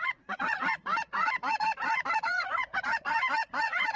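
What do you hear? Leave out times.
A large flock of snow geese calling overhead: a dense, continuous chorus of many overlapping high-pitched honks, broken off briefly several times.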